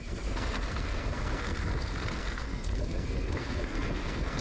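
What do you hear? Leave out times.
Steady wind rush on the microphone of a camera riding a mountain bike fast down a dirt trail, mixed with tyre and trail noise from the bike.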